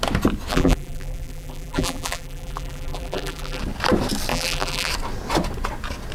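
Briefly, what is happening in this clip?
Masking-tape strips being pulled over a balsa wing's leading-edge sheeting and pressed down, with scattered light crinkles, taps and scrapes of handling.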